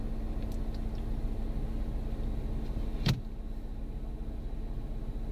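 Jeep Compass engine idling steadily, heard from inside the cabin, with a single sharp click about three seconds in.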